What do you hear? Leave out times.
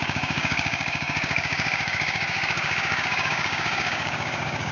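Saifing 12-horsepower single-cylinder diesel engine of a two-wheel power tiller running steadily while ploughing wet paddy land, labouring under a heavy load.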